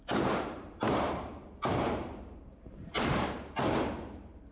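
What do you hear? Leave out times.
Seven handgun shots fired one at a time at an uneven, unhurried pace. Each sharp crack trails off in a long echo off the concrete of an indoor shooting range.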